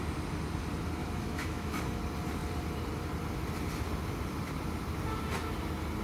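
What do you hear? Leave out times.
Heavy diesel engines of SANY hydraulic excavators running steadily under load as they lift and push a wooden cabin.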